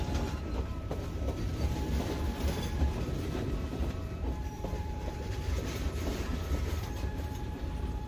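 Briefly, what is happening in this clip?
Indonesian KAI passenger coaches passing close by: a loud, steady rumble with the clatter of wheels over the rail joints. Thin, high squeal tones come and go throughout.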